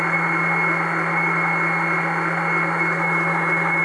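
Electric kitchen mixer (robot de bucătărie) running at a steady speed with a constant high whine and low hum, beating cream-cheese cheesecake filling.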